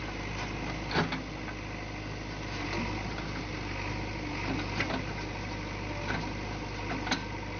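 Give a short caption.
JCB 3DX backhoe loader's diesel engine running steadily as the backhoe arm works, with scattered sharp knocks as the bucket bites into a stump and lifts a log.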